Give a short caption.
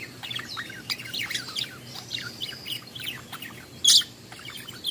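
Female budgerigar singing: a continuous rapid warble of chirps, clicks and short whistles, with a few sharper, louder notes.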